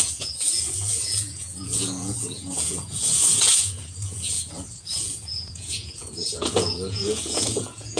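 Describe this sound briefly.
Small birds chirping in the background, with low voices and a few sharp knocks.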